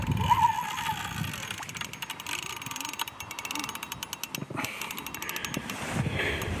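Fishing reel ratcheting in a fast run of clicks while a large wels catfish is played on the line; the clicking stops about four and a half seconds in.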